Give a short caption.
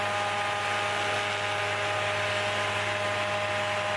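Felder Format 4 spindle moulder spinning a 220 mm steel Profil 45 raised-panel cutterhead at 6000 rpm: a steady machine hum with a whine above it, holding one pitch and level throughout.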